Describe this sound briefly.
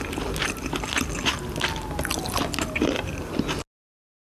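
Close-miked chewing and biting of grilled meat: pieces of sirloin steak and a grilled chicken chop, with many small irregular wet clicks of mouth and teeth.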